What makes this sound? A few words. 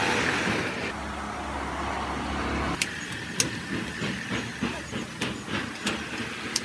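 traffic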